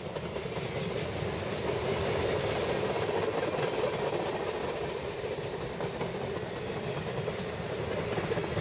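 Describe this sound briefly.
A GE freight diesel locomotive sounds its Nathan K5LA five-chime horn for a grade crossing in several blasts.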